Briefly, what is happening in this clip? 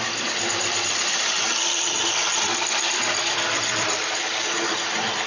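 An old model railway locomotive running on the track, its motor and gears whirring and rattling, a little bit noisy.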